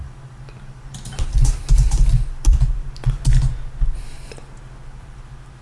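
Computer keyboard being typed on: a short run of keystrokes, clustered between about one and four seconds in.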